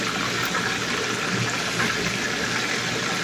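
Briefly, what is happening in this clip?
Chicken wings deep-frying in peanut oil in a skillet: a steady sizzle with a few small clicks and pops scattered through it as the pieces are turned with tongs.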